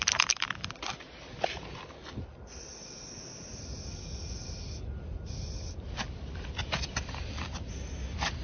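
Aerosol spray paint can shaken hard, its mixing ball rattling in a quick run of clicks, then hissing in short bursts as it sprays paint.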